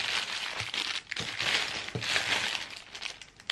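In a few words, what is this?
plastic bags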